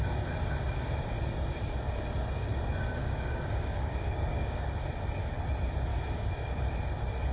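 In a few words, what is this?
truck engine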